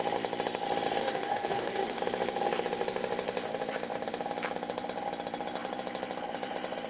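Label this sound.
model helicopter engine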